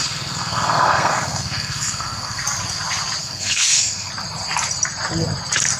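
Steady high-pitched insect drone, with a few sharp clicks, the loudest about three and a half seconds in.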